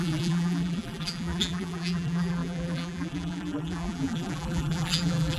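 Street traffic hum with a motorbike engine running steadily nearby, and a few light clinks of metal utensils against a pan and a paper box.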